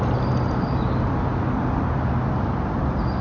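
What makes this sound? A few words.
outdoor ambience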